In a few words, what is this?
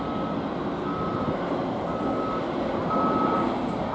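reversing alarm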